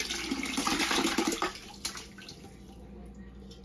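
Turkey brine poured from a pot into a plastic bucket already part full of liquid: a splashing pour that starts just after the beginning, is strongest for the first couple of seconds, then dies down.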